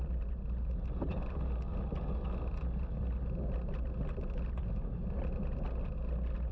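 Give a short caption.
Wind rushing over a camera microphone on a cyclocross rider at race speed: a loud, steady low rumble, with small knocks and rattles from the bicycle over rough ground.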